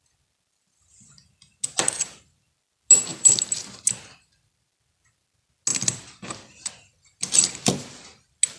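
Broken halves of a brass door-lock cylinder and its key clinking and clattering against each other and a hard surface as they are handled and picked up, in several short runs of metallic clinks with pauses between.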